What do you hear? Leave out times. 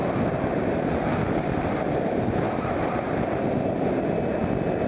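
In-flight sound from a Skyhunter RC plane's electric pusher motor and propeller, heard from the camera on board, with heavy wind rush.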